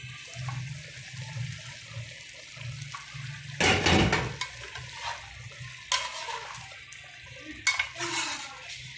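A metal pot lid comes off an aluminium cooking pot with one loud clatter about four seconds in. A spoon then stirs and knocks against the pot several times through chicken and cauliflower cooking in the cauliflower's own released water, over a steady hiss of simmering.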